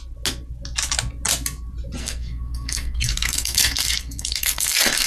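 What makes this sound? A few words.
card pack wrapper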